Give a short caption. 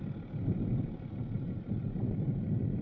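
BMW X5 xDrive30d's 3.0-litre straight-six turbodiesel running as the SUV drives slowly over rough dirt.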